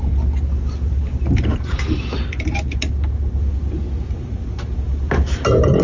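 Small clicks and taps of soldering tools and tweezers against the eyelet board of a vintage tube amp chassis, over a low steady hum. A cluster of louder, sharper clicks comes about five seconds in.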